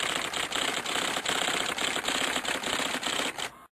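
Typewriter typing: a rapid, continuous clatter of key strikes that stops suddenly near the end, as a line of text finishes being typed out.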